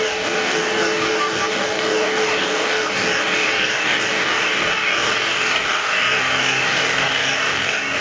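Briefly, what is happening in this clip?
Cockpit sound of the Audi R18 e-tron quattro's V6 turbodiesel cruising slowly at low revs: a steady drone with a constant whine over it, rising and falling only gently in pitch.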